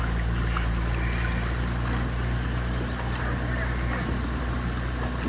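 Outboard motor of a coaching launch running at a steady cruising speed, a low even hum, with wind and water rushing past.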